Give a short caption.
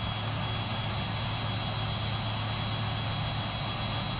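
Boeing 767-300F's General Electric CF6-80C2 turbofan engines running steadily, a continuous rush with a high whine of several steady tones over a low hum.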